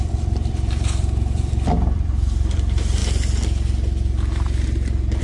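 Box delivery truck's engine idling with a steady low drone, and a single knock about one and a half seconds in.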